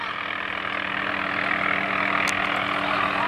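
Small helicopter flying toward the listener, its rotor and engine making a steady hum that grows gradually louder.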